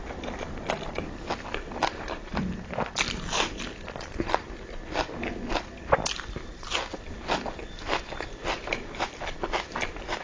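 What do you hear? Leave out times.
Close-miked eating: crunchy bites into a raw green chilli and puri, and chewing of puri dipped in mutton curry, with many irregular sharp wet mouth clicks.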